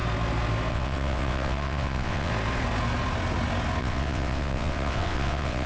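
Vehicle engine running steadily while driving along a dirt road, a constant low drone.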